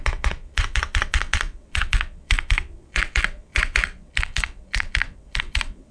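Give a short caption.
QK65 mechanical keyboard with lubed MMD Cream linear switches on a POM plate, no case foam, and GMK keycaps, being typed on fast and continuously.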